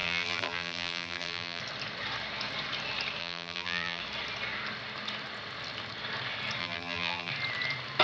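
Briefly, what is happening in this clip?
Batter-coated chicken mince pakoras deep-frying in hot oil in an aluminium karahi: a steady sizzling hiss.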